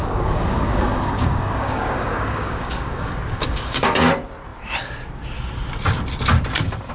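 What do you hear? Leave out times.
A truck's engine running steadily, with sharp metallic clunks and knocks as trailer air lines and couplings are handled.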